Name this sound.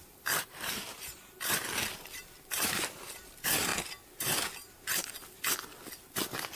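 stones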